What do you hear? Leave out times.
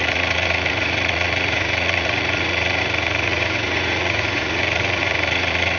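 Mixer running steadily, its motor giving a constant, unchanging drone.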